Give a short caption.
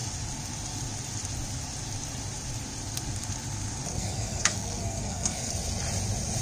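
Slices of kebab meat frying in a stainless steel pan, sizzling steadily over a low rumble, with a few short clicks of a plastic spoon stirring against the pan.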